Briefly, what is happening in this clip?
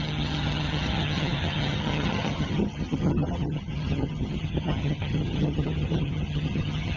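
Tractor engine running steadily under load as its front-end loader works a field and tips a bucket of manure.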